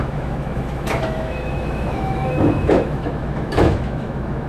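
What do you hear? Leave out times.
Four sharp clunks over the steady hum of a commuter train standing at the platform, typical of the doors closing for departure.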